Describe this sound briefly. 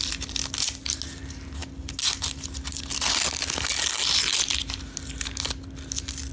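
An old Donruss baseball card wax pack being torn open by hand: the wrapper crinkles and tears in short bursts.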